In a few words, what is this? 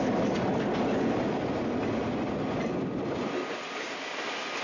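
train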